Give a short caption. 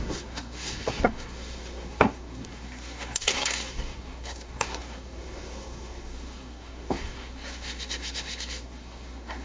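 Irregular clicks, taps and knocks of a silicone spatula against a plastic pitcher and a soap mold as raw soap batter is scraped onto the top of the loaf.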